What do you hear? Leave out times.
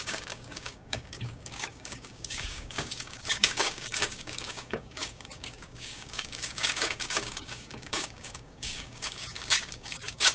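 Foil wrappers of 2017 Donruss football trading-card packs being torn open and crinkled by hand, in repeated bursts of tearing and crinkling.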